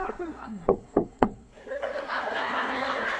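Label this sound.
knocking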